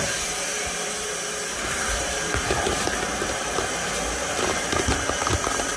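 A steady hiss, with scattered small clicks and knocks from about one and a half seconds in.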